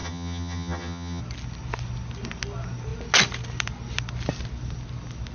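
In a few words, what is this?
fire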